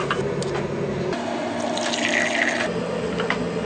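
Hot water or tea being poured into a cup, a steady liquid sound that drops away sharply near the end.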